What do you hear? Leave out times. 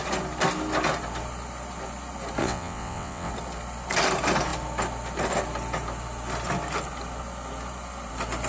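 Caterpillar backhoe loader's diesel engine running steadily under load while the backhoe digs, with irregular clanks and knocks of the bucket striking rock and soil.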